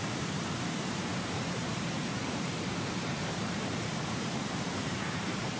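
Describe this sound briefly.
Bubble-type potato strip washing machine running: its tank of water churned by air bubbles and overhead spray nozzles makes a loud, even rushing of water.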